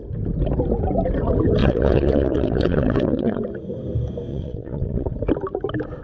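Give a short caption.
Scuba diver breathing through a regulator underwater: a short hiss on each inhale.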